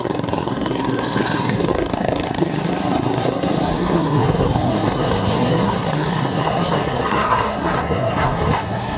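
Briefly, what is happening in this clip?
Small go-kart engines running as a procession of Shriners' karts and mini cars drives past, with horn toots among them.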